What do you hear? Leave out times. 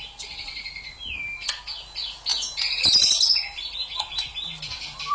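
White-rumped shama (murai batu) singing: short rising whistled notes mixed with rapid scratchy chattering.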